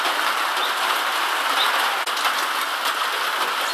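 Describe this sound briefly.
Steady rain pattering, a constant hiss dotted with fine ticks.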